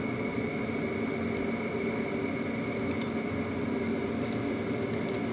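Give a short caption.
Kitchen fan motor humming steadily with a few fixed tones, and light intermittent crackling from gourd cooking in the covered wok.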